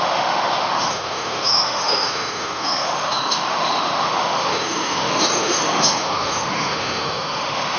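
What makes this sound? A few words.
animal call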